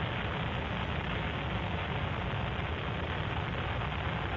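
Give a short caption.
Delta IV Heavy rocket's three RS-68 engines firing in ascent: a steady, unbroken rumbling noise, heaviest in the low end.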